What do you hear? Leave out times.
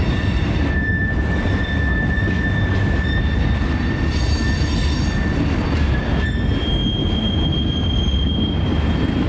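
Freight cars rolling slowly past, their steel wheels rumbling steadily over the rails, with high-pitched squeals coming and going throughout.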